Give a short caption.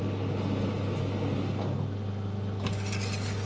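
Large metal lathe running with a steady hum while its four-jaw chuck spins.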